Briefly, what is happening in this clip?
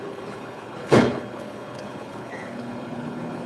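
A steady low hum with two knocks over it.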